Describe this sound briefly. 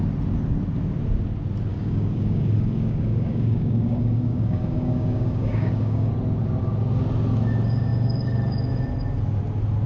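Steady low drone of road traffic and riding noise.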